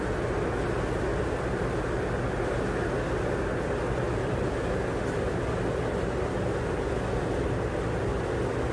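Steady low engine drone inside a ro-ro ferry's steel car deck, with a constant low hum under it.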